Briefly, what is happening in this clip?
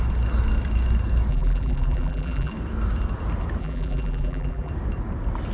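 Daiwa Certate 2500S LT spinning reel being cranked while a hooked fish is played on a light rod: a steady mechanical whirring with fine ticking from the reel, over a low steady rumble.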